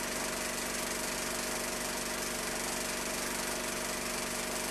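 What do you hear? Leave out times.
Home-movie film projector running with a steady mechanical hum.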